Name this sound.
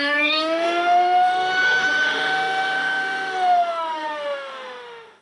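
router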